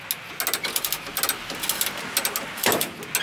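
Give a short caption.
Hand come-along ratcheting in irregular runs of sharp clicks as it pulls a crushed radiator core support forward.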